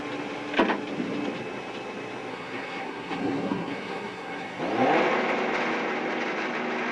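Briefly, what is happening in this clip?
Subaru Impreza WRX STi rally car's turbocharged flat-four engine running near idle with short throttle blips, heard from inside the cabin.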